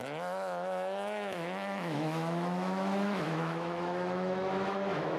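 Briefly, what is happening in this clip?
Rally car engines at full stage pace, several cars passing in turn. Each one revs hard and climbs through the gears as it powers out of a corner, the pitch rising and dropping back at every shift. The first pass is the loudest, and the later ones are fainter.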